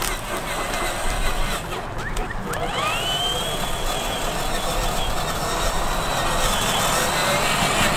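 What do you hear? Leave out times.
Electric motor and gear drivetrain of a Traxxas TRX-4 scale crawler whining as it drives over grass and dirt, the pitch rising and falling with the throttle.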